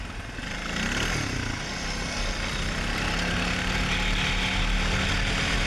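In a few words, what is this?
ATV engine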